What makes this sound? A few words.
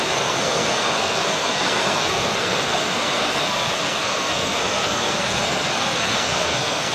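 sea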